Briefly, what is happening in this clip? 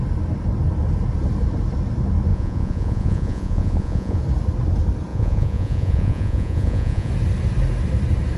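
Subaru driving along a wet road, heard from inside the car: a steady low rumble of tyres and engine.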